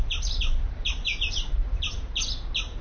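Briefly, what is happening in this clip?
A squirrel's repeated chirping call.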